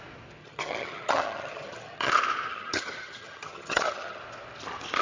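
Pickleball rally: a series of sharp pops from paddles hitting the hard plastic ball and the ball bouncing on the court, about a second apart, echoing in a large indoor hall.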